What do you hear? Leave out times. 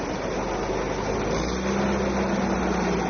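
Caterpillar 518 log skidder's diesel engine running steadily.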